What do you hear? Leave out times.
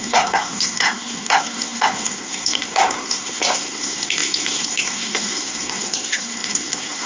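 Kue cucur batter frying in hot oil in an aluminium wok, with a steady sizzle and crackle.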